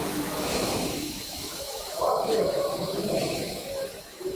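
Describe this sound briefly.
A steady rushing hiss, with faint indistinct voices underneath that come and go.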